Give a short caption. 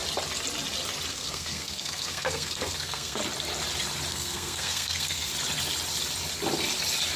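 Chicken leg pieces sizzling in hot oil and ghee in a frying pan, a steady hiss, as a curd marinade is poured in and scraped from a glass bowl with a spatula. A few sharp taps of the spatula against the bowl and pan sound through it.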